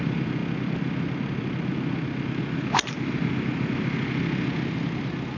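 Golf tee shot: a single sharp crack of the club face striking the ball about two and a half seconds in, the loudest moment, over a steady low background rumble.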